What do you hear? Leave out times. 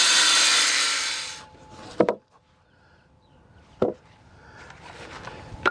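Circular saw cutting through a pressure-treated 4x4 post in two passes.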